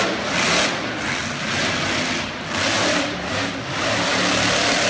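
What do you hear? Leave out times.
Bigfoot monster truck's engine revving and surging as it manoeuvres.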